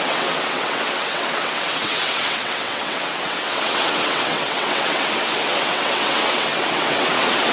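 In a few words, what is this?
bow wave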